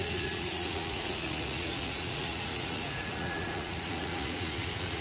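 Stainless steel spiral carcass pre-chiller running on test: its electric gear motor and chain drive turning the large auger, a steady mechanical running noise with a low hum and a hiss over it.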